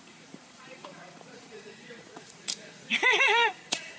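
A toddler's short, high-pitched vocal squeal with rising and falling pitch near the end, the loudest sound, followed by a sharp slap as she stamps her foot into a shallow puddle on asphalt.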